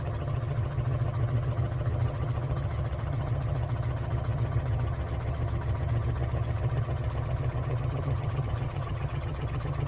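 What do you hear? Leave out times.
Beko Aquatech front-loading washing machine spinning its drum at speed with the door open, tumbling a heavy hoodie: a loud, steady motor-and-drum rumble with a fast, even pulsing.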